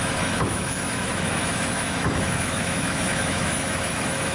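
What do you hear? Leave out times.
Daewoo 255 LC-V excavator's diesel engine and hydraulics working steadily under load as it digs soil and swings to load a dump truck, with a few sharp clanks from the bucket and linkage along the way.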